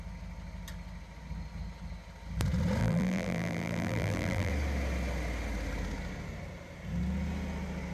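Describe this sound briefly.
Audi A6 C5's 4.2-litre V8 exhaust, heard at the twin tailpipes: idling.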